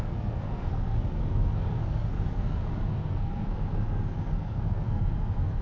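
Steady highway road noise heard from inside a moving car: low tyre and engine rumble at interstate speed, with a faint steady hum above it.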